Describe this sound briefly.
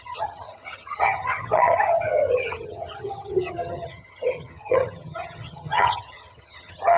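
Husky howling, yelping and whining again and again while being mated.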